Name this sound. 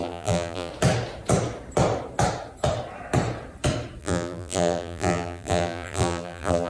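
reflex ball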